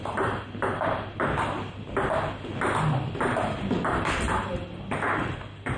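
Table tennis rally: the ball clicking off the table and the bats in quick alternation, two to four hits a second.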